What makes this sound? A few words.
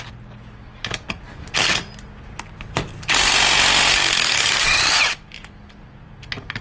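impact driver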